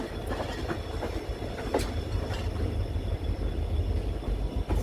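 Passenger train running on the track: a continuous low rumble with irregular clacks of the wheels over the rails, and a faint steady high-pitched whine above it.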